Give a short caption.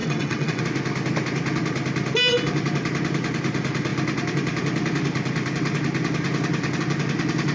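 Aprilia SR scooter's two-stroke engine idling steadily.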